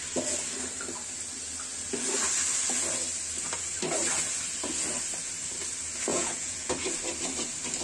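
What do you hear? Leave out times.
A metal spoon stirring and scraping chicken curry around an aluminium pan, with short knocks against the pan and a steady sizzle of the meat and masala frying in oil over a gas flame as the water cooks off.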